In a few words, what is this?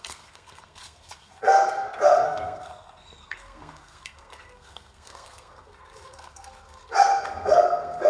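dog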